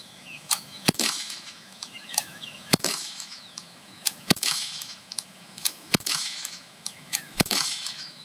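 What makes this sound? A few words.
BB pistol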